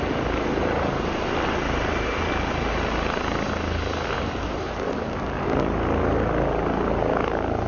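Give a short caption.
Several Airbus EC135 and H145 police helicopters hovering low and landing close by. Their rotors make a loud, steady, deep noise with no let-up.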